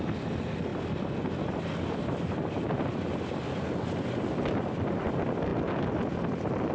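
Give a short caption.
Steady rush of wind buffeting the microphone on a moving motorbike, mixed with the engine and road noise of motorbikes and scooters in traffic.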